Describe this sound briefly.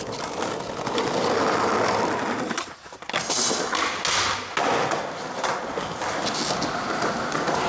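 Skateboard wheels rolling on concrete.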